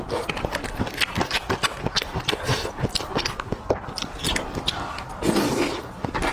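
Close-miked slurping and chewing of noodles: a rapid run of wet mouth clicks and smacks, with a long slurp about five and a half seconds in.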